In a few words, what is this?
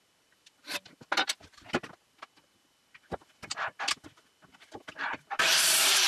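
miter saw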